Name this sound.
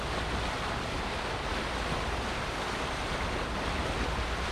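wind noise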